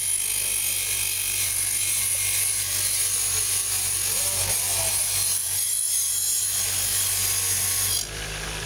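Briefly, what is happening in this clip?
Kukri machete blade held against the spinning wheel of a Craftsman variable-speed bench grinder, a steady hissing grind of steel on the abrasive over the motor's hum.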